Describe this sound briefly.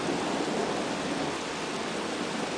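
Heavy rain pouring onto a river, a steady hiss.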